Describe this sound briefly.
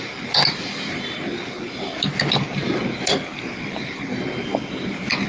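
Computer keyboard being typed on: about a dozen sharp key clicks coming singly and in small clusters, with short pauses between.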